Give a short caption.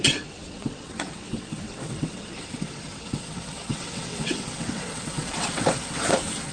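Sliced onions and tomatoes sizzling in oil in a metal kadai while being stirred, with the spoon scraping and knocking against the pan many times.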